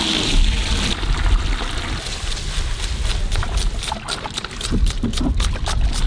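Octopus pieces sloshed and rubbed by hand in water in a plastic crate, over a steady low rumble. About four seconds in, a fast run of knife strokes on a wooden board begins, slicing red onions.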